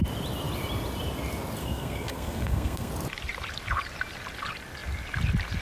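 Cooking oil trickling from a glass bottle into a pot over a campfire, with a few low knocks at the start. After a cut about halfway through, the campfire's embers crackle in short, scattered pops.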